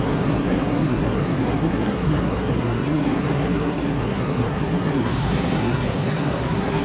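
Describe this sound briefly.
Kintetsu 5200 series electric train rolling slowly along an underground station platform as it comes in to stop, a steady low rumble of wheels and running gear.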